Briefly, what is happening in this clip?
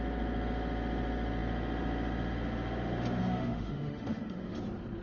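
Motorhome engine heard from inside the cab while driving, running with a steady hum.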